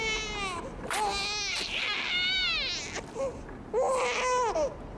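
A baby crying in several cries, each rising and falling in pitch; the loudest starts suddenly about a second in.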